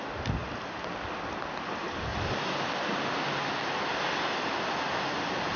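Wind rushing on the microphone over the wash of surf, a steady noise that swells a little about two seconds in.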